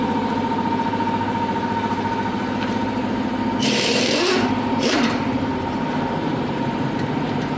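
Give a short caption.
A motor runs steadily with a held whine, broken by several short, loud bursts of noise, some single and one a quick run of four or five.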